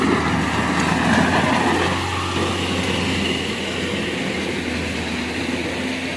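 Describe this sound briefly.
Snowplow truck with a salt spreader driving past.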